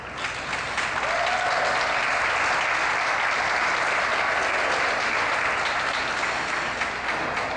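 Spectators applauding as a figure skating program ends. The clapping builds about half a second in and tapers off near the end.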